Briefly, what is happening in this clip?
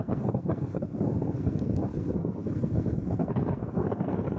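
Wind buffeting the microphone on a moving motorcycle, with the bike's engine running steadily underneath.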